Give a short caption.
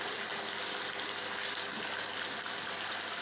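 Filtered wine pouring in a steady stream from a plate filter's outlet hose into a tub of foam: a continuous gushing splash of liquid.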